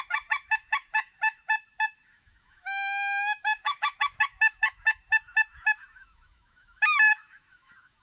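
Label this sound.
goose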